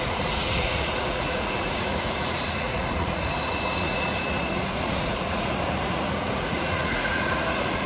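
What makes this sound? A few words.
jet engine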